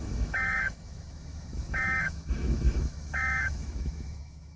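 NOAA Weather Radio end-of-message signal: three short, harsh, buzzy data bursts about a second and a half apart. These are the SAME code tones that close a broadcast warning. They play over a steady hiss and low rumble, which fade out near the end.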